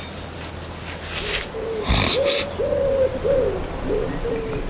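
Two loud, short blasts of a person blowing their nose into a tissue about two seconds in, with a pigeon cooing over them in a low run of rising-and-falling notes lasting nearly three seconds.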